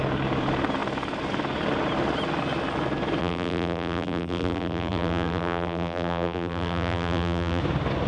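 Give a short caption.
Steady engine drone with a rapid chopping pulse, its pitch drifting slowly, over faint crowd chatter.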